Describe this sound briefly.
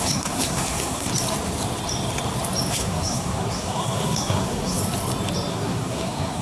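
Outdoor woodland ambience.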